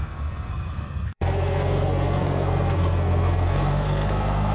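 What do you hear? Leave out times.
Pickup truck engines across several short clips.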